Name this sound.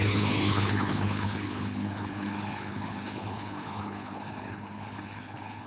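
passing vehicle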